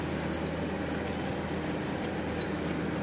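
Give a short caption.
Thai-built rice combine harvester running steadily while harvesting, a constant engine hum.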